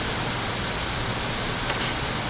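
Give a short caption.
Steady background hiss with no speech: room tone and recording noise, with a few faint ticks.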